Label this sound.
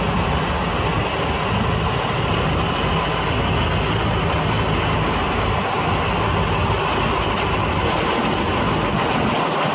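diesel locomotive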